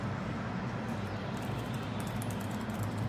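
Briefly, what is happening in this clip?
Scattered clicks of keys being pressed on a Lenovo ThinkPad T16 Gen 1 laptop keyboard, over a steady low hum.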